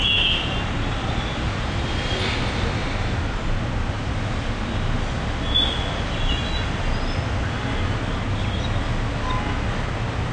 Ext Mumbai City Traffic Ambience
Recording of afternoon traffic in Mumbai city. Recorded from a building balcony 20 storeys high.